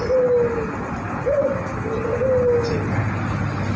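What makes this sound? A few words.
dove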